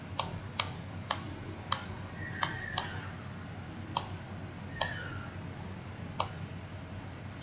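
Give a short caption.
Computer mouse clicking: about twenty sharp, irregularly spaced clicks, with a few faint high chirps sliding in pitch in between.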